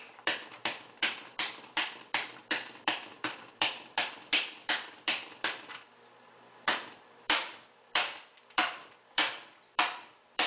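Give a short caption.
Knocking on an upturned stainless steel stockpot to shake cooked rice loose into the tub below. A few scattered knocks come first.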